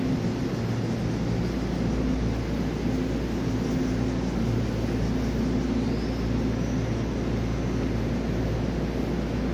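Steady hum of an EMU3000 electric multiple unit train standing at the platform, its onboard equipment running with a low, even drone.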